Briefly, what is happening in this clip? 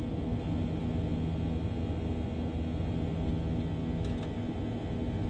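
Airliner cabin noise heard from a window seat: the steady, loud rumble of jet engines and rushing air, with a few steady low hum tones running through it.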